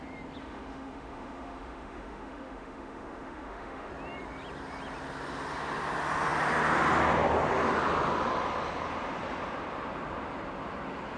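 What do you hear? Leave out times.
SNCF diesel locomotive hauling a freight train of car-carrier wagons, running at low speed as it approaches, with a steady hum underneath.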